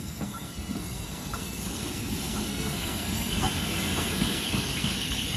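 Steam locomotive and its carriages rolling slowly into a station: a steady low rumble of wheels on rail, with a hiss of steam that builds from about one and a half seconds in and is loudest near the end as the engine draws alongside.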